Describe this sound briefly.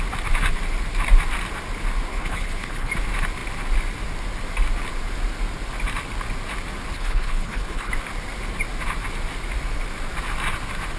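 Mountain bike ridden fast over a dirt singletrack: a steady rumble of tyres on packed dirt with scattered knocks and rattles over bumps.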